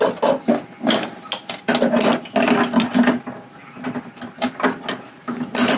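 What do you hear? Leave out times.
Hand tools working on the steel parts of a buggy chain-drive spool: snap-ring pliers and a bearing puller clicking, clinking and rattling against the metal hub and brake disc in an irregular run of sharp taps.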